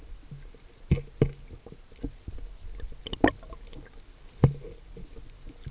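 Sea water sloshing and splashing around the microphone, with a low rumble and irregular short clicks and knocks.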